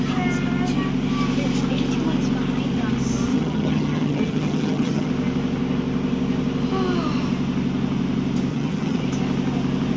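ADL Enviro 400 bus engine running steadily as the bus drives along, heard from inside the passenger cabin; its lowest note shifts about two and a half seconds in.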